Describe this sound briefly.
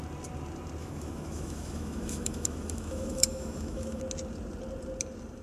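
Car driving on the highway, heard from inside the cabin: a steady engine and road rumble.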